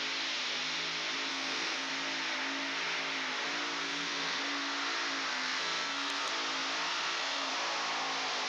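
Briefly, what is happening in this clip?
Unlimited modified pulling tractor's engines running flat out during a pull, the pitch climbing in steps as the revs build.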